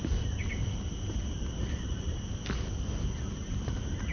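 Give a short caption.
Steady, high-pitched insect drone over a low steady rumble, with scattered light footstep clicks on the garden path and a couple of short bird chirps.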